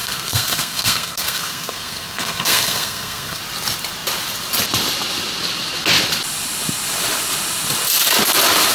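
Machete blows chopping into wood: a few sharp separate chops, the loudest about six seconds in, then a quick flurry of crackling, snapping brush near the end.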